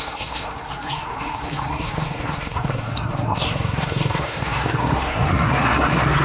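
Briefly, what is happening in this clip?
A road vehicle passing.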